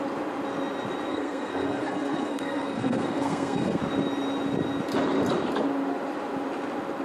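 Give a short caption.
Railway platform ambience: a steady low hum throughout.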